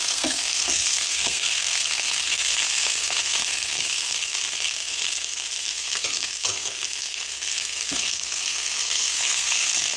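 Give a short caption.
Vegetables stir-frying in olive oil in a nonstick frying pan: a steady sizzling hiss, with short knocks and scrapes here and there as a spatula turns them.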